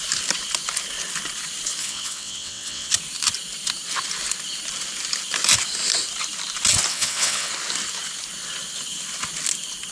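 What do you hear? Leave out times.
A knife slitting the fibrous leaf sheath of a young areca palm, heard as scattered sharp snaps and crackles of tearing plant tissue with some leaf rustle.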